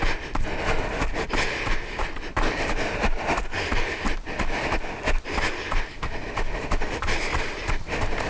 The Running Girl - Tiddesley Wood, Pershore, Worcestershire, UK
Rhianwen is carrying the recorder in one hand and in the other a length of plastic tube with one Beyer lavalier on the end just above her feet. The other lavalier is taped under the peak of her cap. She ran over 7k to produce this recording.
Recorded on a Sound devices Mix Pre 3.